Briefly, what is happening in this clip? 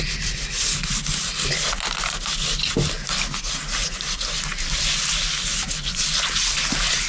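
Rustling and tearing with scattered sharp clicks and knocks, typical of hands working over food, such as pulling apart and cleaning wild mushrooms.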